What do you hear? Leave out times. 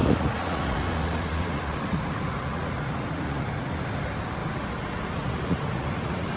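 Car engines running in street traffic: a low engine note that steps up and down in pitch now and then, over steady road noise.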